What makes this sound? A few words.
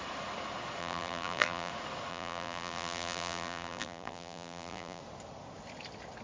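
wood stove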